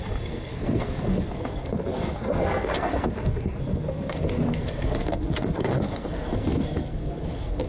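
Wind buffeting the microphone and water moving around a fishing kayak, with scattered knocks and clicks throughout.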